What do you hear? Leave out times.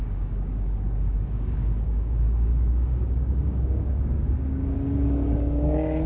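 Road noise heard from inside a moving car: a steady low rumble of tyres and engine.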